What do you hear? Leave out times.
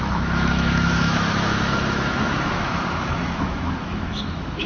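Street traffic: motor vehicles passing, their engine noise swelling and fading.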